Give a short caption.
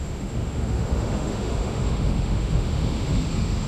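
Outdoor ambience under a steady low rumble.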